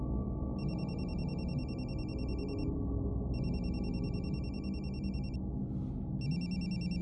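Telephone ringing: three rings of about two seconds each, with short pauses between them, over a low steady drone.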